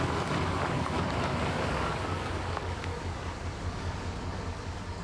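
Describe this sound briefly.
Pickup truck driving off.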